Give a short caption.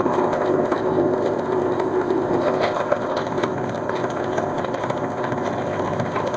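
Drill press motor running steadily while its bit drills holes through a wooden dowel.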